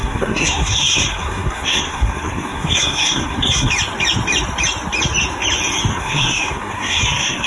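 Parrots squawking and chirping in many quick, short calls, over a steady low rumble.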